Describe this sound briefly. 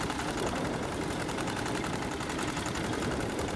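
Yanmar two-wheel walking tractor's single-cylinder diesel engine running steadily under load as it drives a rotary tiller through dry soil, with a rapid, even firing beat.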